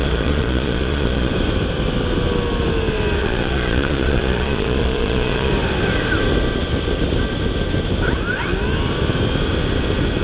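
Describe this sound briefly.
Onboard sound of an RC airplane's motor and propeller in flight.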